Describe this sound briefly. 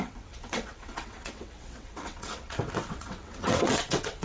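Clicks and knocks of parts being handled as the cord rewind reel of an Electrolux Slimline 185 vacuum cleaner is refitted and tried by hand.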